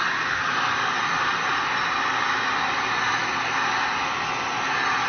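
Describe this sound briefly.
Electric heat gun blowing hot air steadily, an even fan-and-airflow hiss, as it shrinks heat-shrink tubing over a cable.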